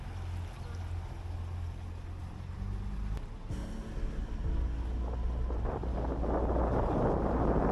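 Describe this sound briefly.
Motorboat engine running with a steady low hum.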